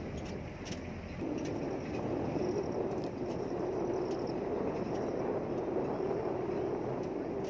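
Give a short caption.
Safari jeep driving along a dirt track: steady engine and tyre noise.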